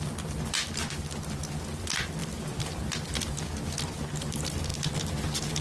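Wood fire crackling in a fireplace: irregular sharp pops and snaps, the loudest about half a second in and about two seconds in, over a steady low hum.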